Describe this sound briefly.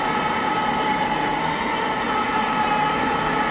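Electric carpet-cleaning machine running as it is pushed over carpet: a steady motor whine that dips slightly in pitch now and then.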